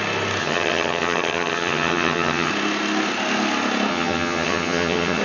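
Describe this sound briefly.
GALAX PRO corded jigsaw running and cutting a curve through plywood, a steady motor whine with the blade's rasp.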